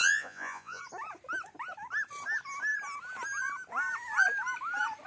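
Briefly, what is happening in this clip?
A litter of young puppies whimpering and squealing together.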